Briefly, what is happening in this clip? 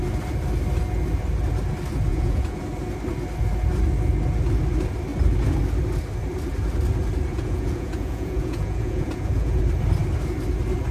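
GEU-20 (GE U20C) diesel-electric locomotive running along the line, heard from inside its cab as a steady low rumble of engine and wheels on track.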